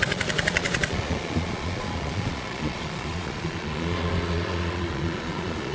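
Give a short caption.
Two-wheel walking tractor's single-cylinder diesel engine running under load as it drives through deep mud, with a fast, even firing beat.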